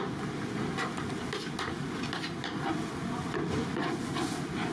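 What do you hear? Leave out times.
Handmade fish cakes frying in hot oil, a steady sizzle, with frequent sharp clicks and knocks of metal utensils at irregular intervals.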